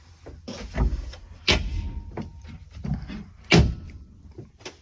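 Campervan upper cabinet doors being opened and pushed shut by hand: a few knocks and rattles, and two sharp snaps of the Southco locking latches about two seconds apart.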